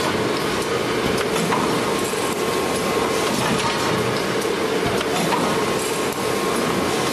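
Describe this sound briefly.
Automatic brochure folding and gluing machine running: a steady, dense mechanical clatter with a constant hum under it.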